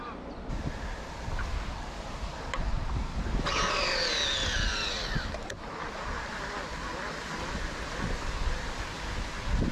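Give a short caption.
Wind buffeting the microphone with a steady low rumble, broken by a few sharp clicks.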